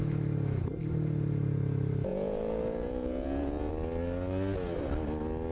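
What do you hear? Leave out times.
Yamaha YZF-R3 parallel-twin engine through a Two Brothers full-system exhaust, heard on board at high revs.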